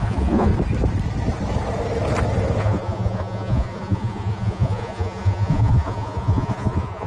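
Ram 1500 Rebel pickup creeping over a rocky dirt trail: a steady low engine rumble with tyres crunching and knocking over stones, and wind buffeting the microphone.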